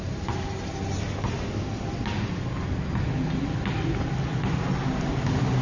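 Sneakers striking a concrete floor during repeated jump squats: a short sharp tap about once a second, over a steady low background rumble.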